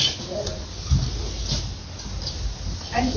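Clear plastic clip hangers sliding and scraping along a clothing rack as hanging trousers are pushed aside, with one loud scrape lasting about half a second at the start. A few light clicks of hangers knocking together follow.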